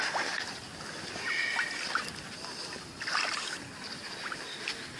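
Tench splashing and flapping in shallow water as they are released, with water sloshing around a keepnet being emptied: a few short splashes near the start and a longer wash of splashing about three seconds in.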